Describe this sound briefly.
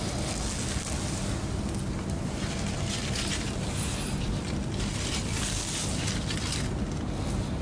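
Leaves of a small tree rustling and crackling in short scattered patches as a cat paws and rubs at them, over a steady low background noise.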